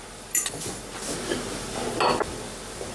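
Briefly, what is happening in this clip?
Hands mixing flour into a liquid and kneading bread dough in a glass bowl.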